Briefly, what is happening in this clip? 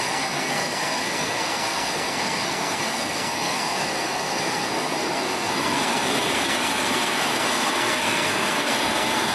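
EA-18G Growler's jet engines idling on the ramp: a steady turbine whine of several high tones over a rushing noise.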